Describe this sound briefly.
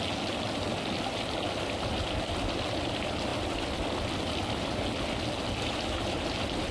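Steady rushing of flowing stream water.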